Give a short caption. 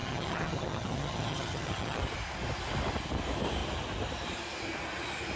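Container freight train approaching and running through at speed.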